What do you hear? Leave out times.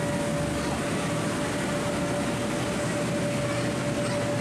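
Steady, loud running noise of an inflatable bounce house's electric air blower, with a constant hum through it.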